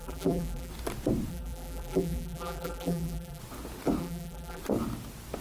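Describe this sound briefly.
A balloon dabbed again and again onto wet acrylic paint on a stretched canvas.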